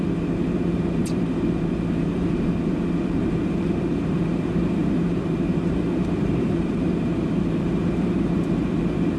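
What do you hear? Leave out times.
Steady interior noise of a car driving through city streets, heard from inside the cabin: engine and tyre noise under a constant low hum.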